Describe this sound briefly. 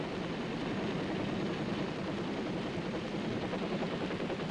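Piasecki H-21 troop-carrier helicopters running on the ground, rotors turning with a rapid, even chopping beat over a steady engine noise.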